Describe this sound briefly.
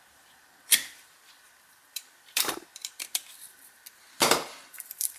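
Irregular sharp clicks and taps of a small metal key being handled and unwrapped from tape in the fingers. About half a dozen louder clacks are spread through, among fainter ticks.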